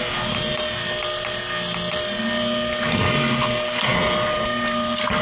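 Mini lathe leadscrew driven by a windshield-wiper motor, running with a steady hum and light regular ticking. The ticks grow sparser after about two seconds as the drive is slowed from its remote speed controller.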